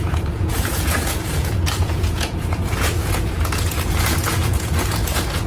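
Plastic snack packets and bags rustling and crinkling with small knocks as they are handled and put away, over a steady low hum.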